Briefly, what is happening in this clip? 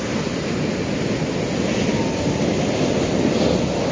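Ocean surf breaking and washing up a sandy beach.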